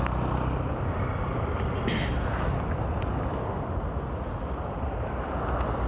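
Honda motorcycle riding slowly on a wet road: engine running under heavy wind rumble on the microphone, with tyre and traffic noise around it. A brief hiss rises about one and a half seconds in.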